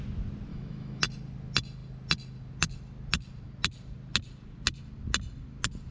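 Small sledgehammer striking the top of a rebar stake, driving it into the ground: sharp metal-on-metal blows with a bright ring, about two a second, starting about half a second in. A steady low hum sits underneath.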